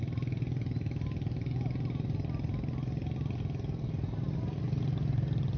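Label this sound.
motorcycle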